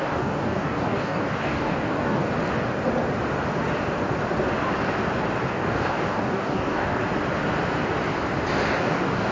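Steady, even outdoor rumble: wind on the microphone over the low running noise of a passing Great Lakes bulk freighter, with no horn sounding.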